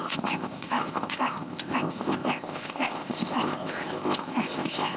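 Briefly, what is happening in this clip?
A hoe chopping into dry earth again and again.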